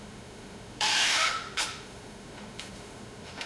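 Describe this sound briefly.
Backing liner being peeled off the peel-and-stick adhesive tape on a carbon fiber dash trim piece.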